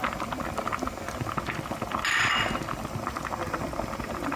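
Pot of soup bubbling at a simmer, with fine popping throughout, and one sharp clink of a metal spoon against the pot about two seconds in.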